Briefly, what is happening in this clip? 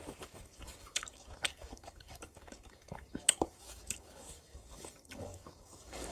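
Close-up sounds of a person eating ice cream: wet mouth smacks, chewing and bites, with sharp clicks scattered irregularly throughout.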